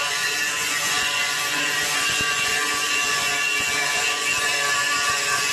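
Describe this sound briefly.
Angle grinder grinding on the rusty steel bonnet panel of a 1937 Chevrolet truck, a harsh whine with a steady pitch.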